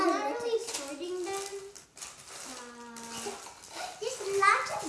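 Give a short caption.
Young children talking.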